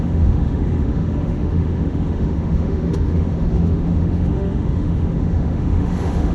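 Steady low rumble of road and engine noise inside a moving vehicle.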